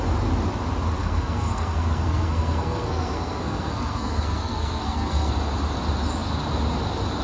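Steady outdoor background: wind rumbling unevenly on the microphone over a soft even hiss, with a few faint high chirps.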